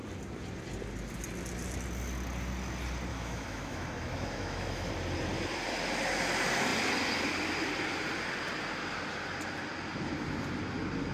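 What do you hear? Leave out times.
Street traffic: vehicles driving past on the road beside the pavement.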